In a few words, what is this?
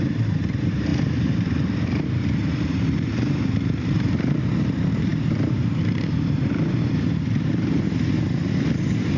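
motorcycle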